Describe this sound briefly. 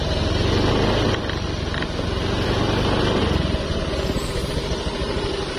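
Motorcycle engine running at a steady pace while riding, its rapid firing pulses under a steady rushing noise.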